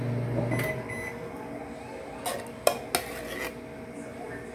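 Microwave oven running with a steady hum that stops about half a second in, followed by two short beeps. Then come a few sharp clinks of a metal spoon against a can of nacho cheese.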